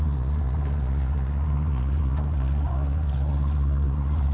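Boat engine running steadily, a low, even hum that holds without change.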